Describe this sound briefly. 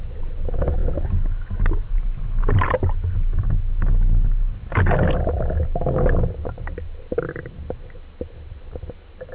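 Muffled underwater rumble and rushing water noise picked up by a speargun-mounted camera.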